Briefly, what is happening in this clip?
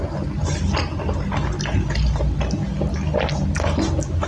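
Close-up mouth sounds of a man chewing hand-fed rice and egg masala curry, with frequent short wet smacks and clicks. Fingers gather the last of the rice from a steel plate.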